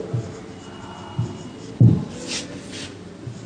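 Marker writing on a whiteboard: soft taps and strokes, with a sharper tap about one and a half seconds in followed by a couple of short scratchy strokes.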